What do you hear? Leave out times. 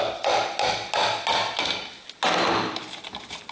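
A run of light metal taps and knocks as the vane-type oil pump of a BMW S85 V10 is taken apart.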